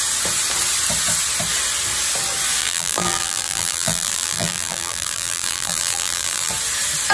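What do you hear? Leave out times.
Sliced shallots, garlic and chopped tomato sizzling in oil in a hot stainless steel wok, sautéing until the shallots turn transparent and the tomato softens. A wooden spatula stirs them, knocking and scraping against the pan in frequent short strokes over the steady sizzle.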